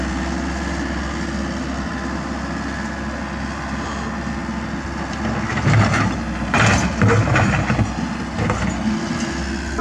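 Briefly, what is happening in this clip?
Komatsu PC78US mini excavator's diesel engine running steadily as it digs, with loud knocks and scrapes of the bucket in soil and stones.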